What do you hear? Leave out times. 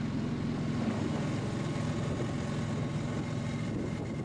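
A small sailing boat's motor running steadily with a low hum, over water and wind noise.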